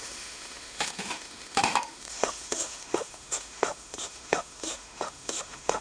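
A spoon stirring and mashing boiled potato into onion masala frying in oil, knocking against the pan about three times a second over a steady sizzle. There is a louder clatter about two seconds in.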